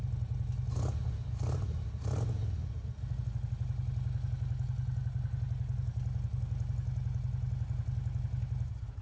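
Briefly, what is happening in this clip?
2015 Harley-Davidson Road Glide's twin-cam V-twin with SE 254e cams, running through Vance & Hines Power Duals headers and Arlen Ness by Magnaflow mufflers, idling with a steady lumpy rumble.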